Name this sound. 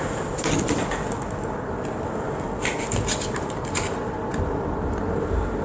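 packaging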